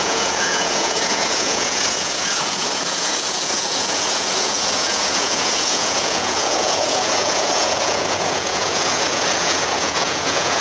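Covered steel-coil wagons of a freight train rolling past close by: a steady noise of wheels running on the rails, with a thin high-pitched whine over it.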